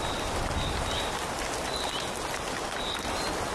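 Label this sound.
rain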